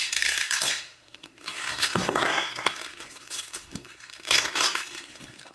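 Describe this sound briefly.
A clear plastic bag crinkling and rustling as it is handled, in uneven bursts, with scattered light clicks and taps.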